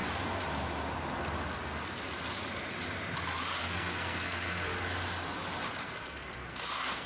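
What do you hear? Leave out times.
Popcorn being scooped with a plastic cup and tipped into a plastic bag.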